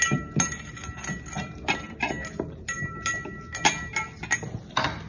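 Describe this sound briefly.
An Italian greyhound and a doodle eating their food from stainless-steel bowls: irregular crunching and clicking, with clinks against the metal bowls that ring briefly.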